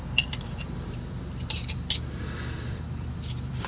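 A handful of light metal clicks and taps as a pick works at the seals inside a steel hydraulic cylinder gland, over a steady low hum.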